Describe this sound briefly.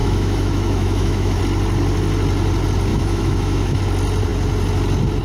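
Caterpillar hydraulic excavator's diesel engine running steadily under digging work, its low note shifting a couple of times. Now and then a sharp knock comes as the steel bucket works through rocky soil.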